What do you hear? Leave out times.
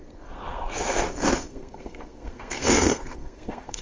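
Loud slurping of wheat noodles drawn into the mouth from a pot of soup, in several airy slurps.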